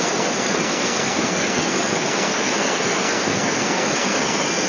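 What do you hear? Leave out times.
Waterfall rushing steadily, a loud even hiss of falling water.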